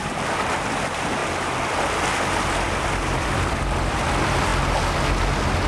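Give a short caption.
Wind buffeting the microphone over the wash of open water around a boat.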